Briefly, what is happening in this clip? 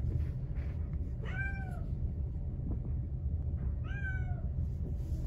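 Brown tabby-and-white Exotic Shorthair kitten meowing repeatedly.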